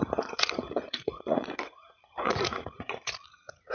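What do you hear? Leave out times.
A person chewing mouthfuls of soft whole-cooked chicken (ayam ingkung), with many irregular wet smacks and clicks of the mouth.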